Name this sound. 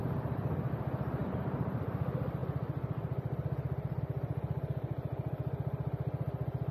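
motorcycle engine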